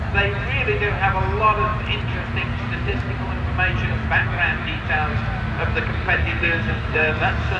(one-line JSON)
{"title": "Castle Donington, UK - British Motorcycle Grand Prix 2002 ... 125 ...", "date": "2002-07-14 09:00:00", "description": "125cc motorcycle warm up ... Starkeys ... Donington Park ... warm up and all associated noise ... Sony ECM 959 one point stereo mic to Sony Minidisk ...", "latitude": "52.83", "longitude": "-1.37", "altitude": "81", "timezone": "Europe/Berlin"}